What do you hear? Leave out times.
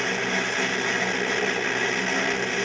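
MD520 scale RC helicopter on the ground with its main rotor turning slowly, its onboard Aerosound sound module playing a steady, loud simulated turbine engine sound.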